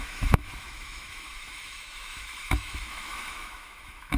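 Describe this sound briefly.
Water rushing under a cable-towed wakeboard, with the wind buffeting the microphone.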